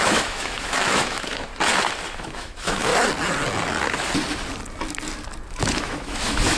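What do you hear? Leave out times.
Nylon dome-tent fabric rustling and crumpling as the tent is struck, with a tent pole sliding out of its sleeve.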